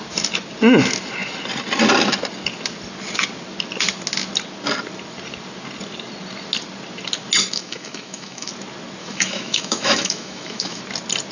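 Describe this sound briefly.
A person eating bow-tie pasta in meat sauce and garlic bread close to the microphone: chewing and mouth noises, with scattered sharp clicks and taps as a metal fork works in a glass dish.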